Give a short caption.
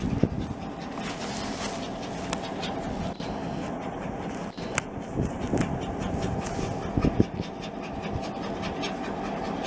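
EMD diesel locomotive engine running steadily: a low, even throb, with a few short louder swells.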